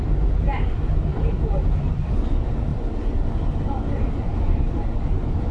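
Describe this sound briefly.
Bus engine and driveline running under way, heard from inside the passenger saloon.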